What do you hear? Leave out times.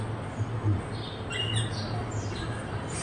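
Rose-ringed parakeet calling.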